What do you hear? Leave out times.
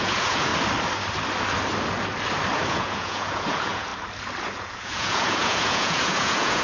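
Small waves breaking and washing up on a sand-and-pebble shore, with wind on the microphone.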